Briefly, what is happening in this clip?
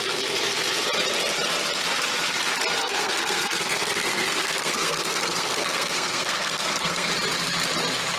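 N gauge model trains running on the layout.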